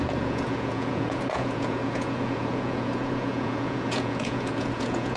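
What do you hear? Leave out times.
A few small, sharp metallic clicks and taps of tiny screws and a screwdriver being handled while the main board screws go back into a Lenovo Legion Y520 laptop.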